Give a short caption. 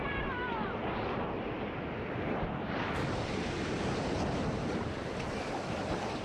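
Whitewater rapids rushing loudly and steadily, with wind buffeting the microphone.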